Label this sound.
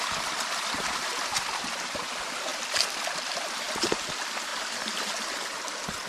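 water stream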